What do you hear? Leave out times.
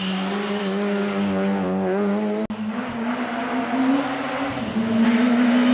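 Citroën Saxo Group A rally car's four-cylinder engine driven hard at racing revs, the pitch rising and falling again and again with throttle and gear changes. It is heard in several separate passes that break off abruptly.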